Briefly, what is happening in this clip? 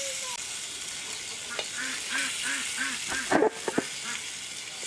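Fish and prawn curry sizzling in an aluminium pot over a wood fire as it is stirred with a wooden spatula.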